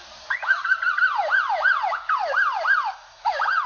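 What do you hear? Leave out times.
Police car siren sounding in short bursts.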